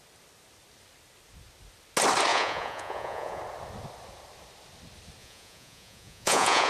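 Two pistol shots from a semi-automatic handgun, about four seconds apart, each a sharp crack followed by an echo that dies away over a second or so.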